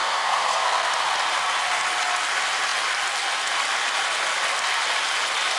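Large theatre audience applauding, a dense, steady wash of clapping that holds at one level throughout.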